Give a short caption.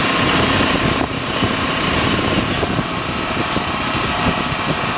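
An engine running steadily with an even drone.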